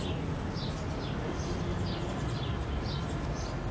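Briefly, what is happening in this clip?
Small birds chirping.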